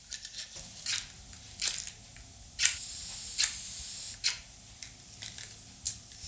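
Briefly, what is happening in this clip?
Repeated sharp clicks and short scrapes of a small object being worked in the hands.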